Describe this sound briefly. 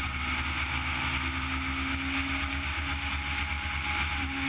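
A Legend car's Yamaha four-cylinder motorcycle engine at racing speed, heard from the car itself over wind and road noise.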